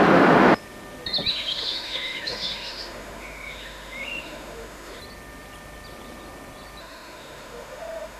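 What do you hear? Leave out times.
Small birds chirping now and then, faint and scattered.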